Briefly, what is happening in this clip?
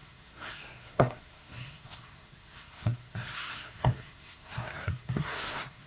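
Hand kneading and squeezing a stiff rice-flour dough in a plastic bowl: soft squishing and rubbing with irregular light knocks of hand and dough against the bowl.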